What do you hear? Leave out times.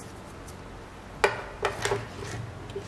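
Handling noise from a USB-C cable being untangled and plugged into a desktop USB microphone.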